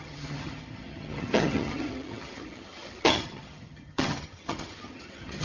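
LG Industrial Systems passenger elevator arriving at the landing after a hall call and its doors sliding open, with a series of clunks from the car and door mechanism. No arrival chime sounds, because the chime is broken.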